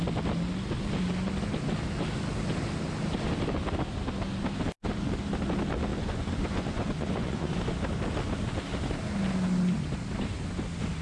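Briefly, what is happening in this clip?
Jet boat engine running at speed.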